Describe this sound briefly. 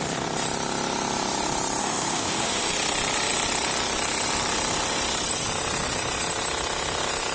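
Two corded electric demolition hammers chiselling into a reinforced concrete slab, running together in a continuous hammering din.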